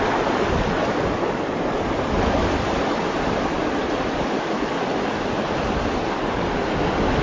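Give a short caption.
Shallow rocky river running over rapids: a steady rush of water.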